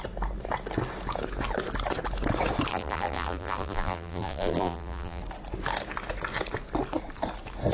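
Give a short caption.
A dog crunching and chewing cauliflower with its mouth open, with wet smacking and a rapid, irregular run of crunches throughout.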